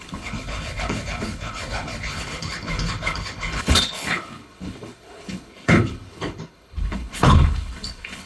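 Rotten timber wall being worked with a hand tool to pull out a stuck nail: wood scraping and rasping, with a few sharp knocks, the loudest about three-quarters of the way through.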